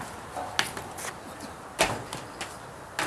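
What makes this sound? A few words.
footsteps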